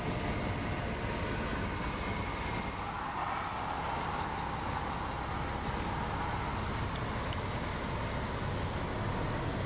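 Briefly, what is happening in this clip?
Peterbilt 384's Cummins diesel idling steadily, a continuous low running noise with a faint steady whine.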